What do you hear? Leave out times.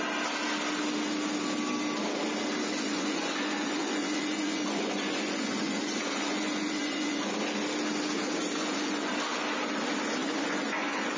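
Hot ring rolling machine and forging line running.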